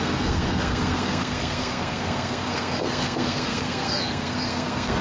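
A bird chirps a quick run of short, high, falling notes from about two seconds in, over a steady background noise with a faint low hum.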